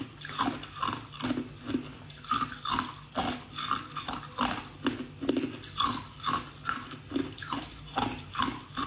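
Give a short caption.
Ice cubes crunched between the teeth and chewed up close to the microphone.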